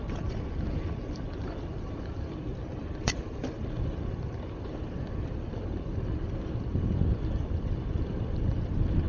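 Low, steady rumble of wind on the microphone and road noise from a moving bicycle, with one sharp click a little under three and a half seconds in.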